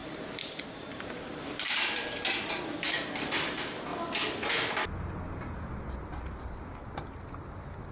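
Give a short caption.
Metal wire shopping trolley being released from its coin lock and pulled out of a nested row: a couple of sharp clicks.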